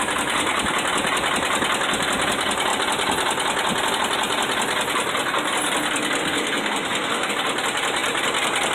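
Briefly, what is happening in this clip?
Dodge Ram 5.7 Hemi V8 idling with a steady, rapid knocking, which the owner puts down to worn connecting-rod and crankshaft bearings.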